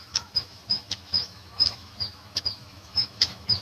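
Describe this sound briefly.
Close-miked eating sounds.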